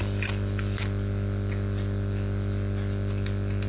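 A few faint clicks and small handling sounds from crafting work, the sharpest about a second in, over a steady low hum.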